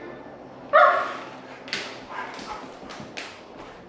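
A dog barks loudly once about a second in, followed by several shorter, sharper sounds, in play between two young male dogs.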